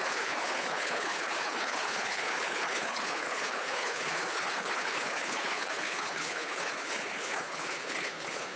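A large seated audience applauding steadily, the clapping easing off slightly near the end.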